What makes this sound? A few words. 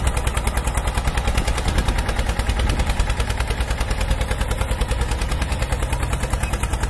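tractor engine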